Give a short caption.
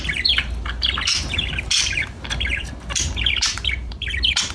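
Two budgerigars chattering and warbling: a dense, continuous stream of rapid high chirps and squeaks.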